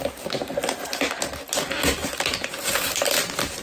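Gift wrapping paper crinkling and rustling as a wrapped present is handled and its tape picked at, with scattered sharp crackles.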